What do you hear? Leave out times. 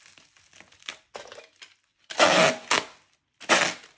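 Plastic packaging being handled: repeated short bursts of crinkling and tearing, with quieter rustling between them.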